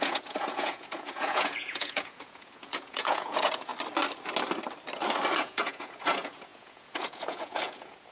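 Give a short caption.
Aluminium mess tin and lid clinking and clattering as they are handled and set onto a stove windscreen.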